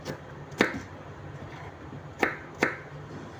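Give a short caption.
Kitchen knife cutting garlic cloves on a wooden cutting board: about five sharp, irregularly spaced knocks of the blade against the board.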